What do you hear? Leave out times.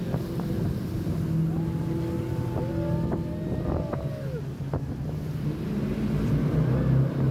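Jet boat engine running under way at speed, its pitch rising and falling a few times, with wind buffeting the microphone and water rushing past the hull.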